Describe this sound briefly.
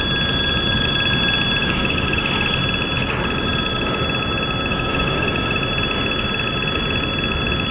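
Railway level-crossing warning bell ringing without a break, over the rumble of freight container wagons rolling past on the track.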